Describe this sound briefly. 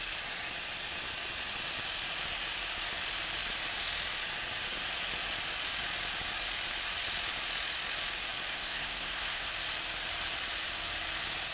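A power sanding tool running steadily against the steel blade of Heinisch #12 tailor's shears, grinding pits and discoloration off the blade surface. It makes a continuous high hiss with a faint steady hum beneath it.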